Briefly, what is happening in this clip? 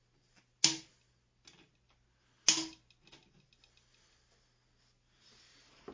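A few sharp clicks and knocks from hands handling a Brother Window-Matic sewing machine while threading it.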